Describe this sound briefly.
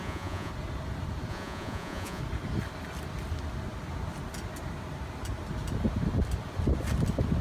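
Steady low rumble of wind on the microphone.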